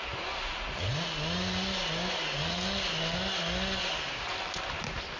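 Chainsaw engine revving up about a second in, then running at high revs for about three seconds, its pitch dipping and recovering over and over as it cuts into wood, before it dies away. Two sharp cracks near the end.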